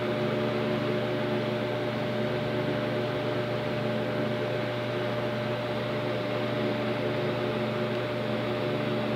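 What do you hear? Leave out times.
Steady background hum with several fixed tones over an even hiss, like an appliance or fan running.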